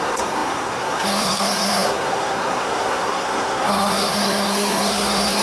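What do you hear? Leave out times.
Jeep Cherokee XJ electric fuel pump humming in short runs as the ignition is switched on, priming the fuel system to bring it up to pressure. A steady hum with a faint high whine: one brief run.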